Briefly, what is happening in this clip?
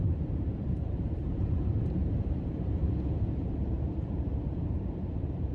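Car driving at motorway speed: a steady low rumble of road and engine noise.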